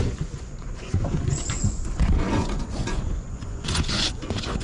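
Rustling, scraping and small knocks of hands handling an Adventure Kings rooftop tent's heavy-duty cover and straps on a roof rack, irregular, with a short hiss about one and a half seconds in.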